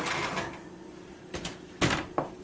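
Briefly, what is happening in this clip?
A metal cake pan is set on an oven rack, and the rack slides in with a soft scrape.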